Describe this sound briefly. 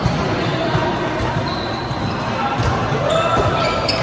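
Light volleyball rally in a sports hall: hands striking the soft plastic ball.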